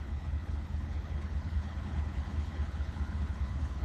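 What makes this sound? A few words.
diesel locomotive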